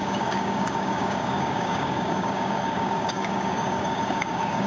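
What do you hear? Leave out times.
A fire engine's engine and pump running steadily at the fire ground, a constant loud drone with an unchanging whine over it.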